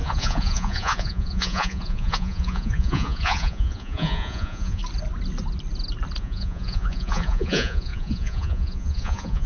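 Muddy pond water sloshing and trickling around two men wading and groping for fish by hand, with scattered small splashes over a low steady rumble. Faint runs of high chirps come in twice, near the middle and near the end.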